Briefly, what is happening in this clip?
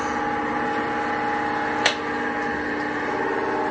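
A steady droning sound of several held tones that slowly grows louder.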